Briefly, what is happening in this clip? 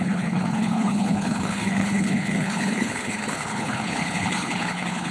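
Monster truck engine running loud and steady as the truck drives slowly around the arena.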